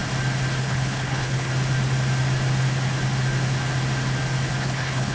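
Steady low hum of running machinery or fans with a constant hiss and a thin high tone, unchanging throughout.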